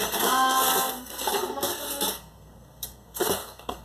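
Hard plastic Snap Circuits parts clicking and clattering as they are handled: a busy rattle in the first second, then a few separate sharp clicks.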